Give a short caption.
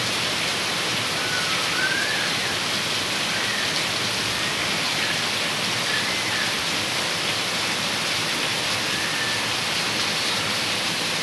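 Rain pouring down steadily onto wet concrete, an even unbroken hiss.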